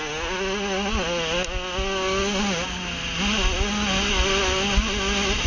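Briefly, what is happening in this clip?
Motocross bike engine revving hard and easing off again and again as the rider works through the gears and corners, heard close up from on board.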